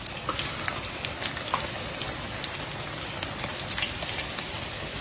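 Food frying in hot oil: a steady sizzle with scattered sharp crackles.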